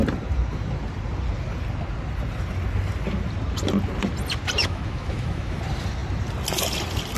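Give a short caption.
Low wind rumble on the microphone, with a few knocks and rattles of gear being handled in a kayak.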